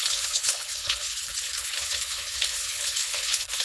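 Sliced onions sizzling in hot oil in a cast-iron Dutch oven: a steady frying hiss with many small crackles.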